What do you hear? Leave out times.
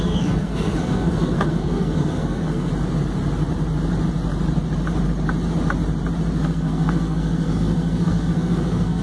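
A vehicle's engine running steadily with road noise, heard from inside the cab while driving.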